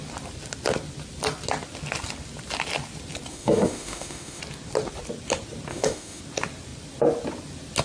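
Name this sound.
slime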